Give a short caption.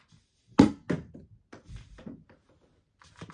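Plastic air-pump toy ball blaster being handled, pumped and fired: scattered plastic clicks and rattles, short hisses of air, and four sharp knocks spread across the stretch.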